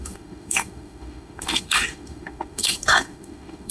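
A person chewing food close to the microphone, with irregular mouth clicks and smacks.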